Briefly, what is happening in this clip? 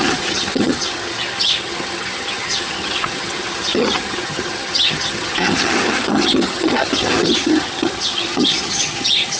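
Thick braising sauce sizzling and popping in a large aluminium pot, with many irregular sharp pops. Metal tongs clink and scrape against the pot as the braised pig's head pieces are lifted out.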